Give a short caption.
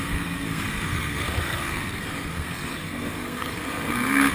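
Motocross bike engine, heard from a camera mounted on the bike, revving up and down over and over as the rider accelerates and backs off around the dirt track.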